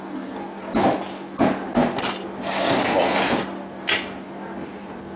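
Plastic timer switch housing being opened with a screwdriver: a few small clicks and knocks as the screws are backed out, a stretch of scraping and rubbing as the cover is worked loose, and one sharp click about four seconds in as the cover comes off.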